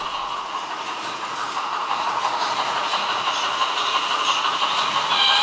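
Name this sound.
model train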